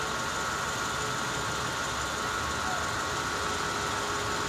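Steady mechanical hum with faint high, level whining tones, such as an idling engine or ventilation machinery gives.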